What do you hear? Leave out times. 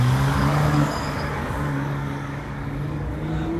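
Sports car engines accelerating past, each engine note rising steadily in pitch.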